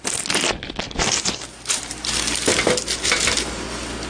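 Packaging being handled as a security DVR is unwrapped from it: a run of rustling and crackling handling noises, with one sharper knock near three seconds in.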